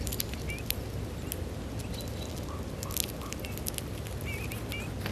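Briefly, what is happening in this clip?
Eurasian bullfinches feeding on sunflower seeds on snow: frequent small sharp clicks of seeds being pecked and cracked, with short high bird chirps repeating throughout.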